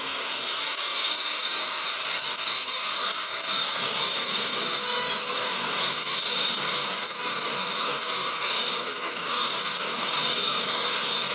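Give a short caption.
An Evolution table saw and a shop vacuum switched on together: a click.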